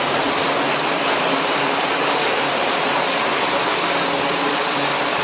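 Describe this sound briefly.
Navy Seahawk helicopter's turbine engines and rotor running as it lifts off from a carrier flight deck: a steady loud rush with a constant multi-tone hum.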